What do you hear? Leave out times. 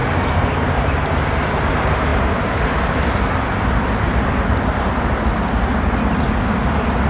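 Steady low rumble of a Boeing 737-800's CFM56 jet engines on final approach to land, with outdoor background noise.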